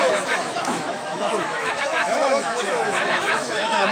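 Crowd of spectators chattering, many voices talking over one another at once.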